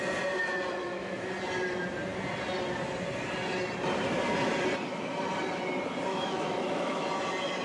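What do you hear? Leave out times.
Double-stack intermodal well cars of a freight train rolling past close by: a steady, loud rumble and rattle of wheels on rail, with faint squealing tones from the wheels.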